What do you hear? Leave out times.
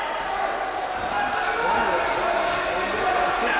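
Shouting voices from coaches and crowd in a sports hall, with occasional thuds of wrestlers on the mat.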